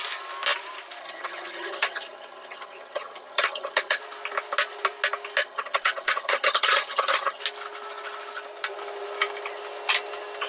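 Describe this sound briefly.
Bar clamps being set and tightened: rapid ratcheting clicks and metal clinks in irregular bursts, with light knocks of the clamps against the wooden board.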